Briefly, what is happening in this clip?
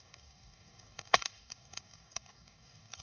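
Wood fire burning with irregular crackles and sharp pops, a few of them loud, over a low quiet hiss.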